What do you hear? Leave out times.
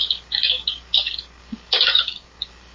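Computer keyboard being typed on as a password is entered.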